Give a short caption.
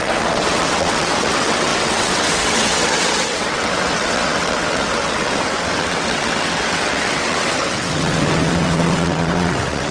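Swollen, fast floodwater of a river rushing and churning over a weir, a loud, steady wash of water noise.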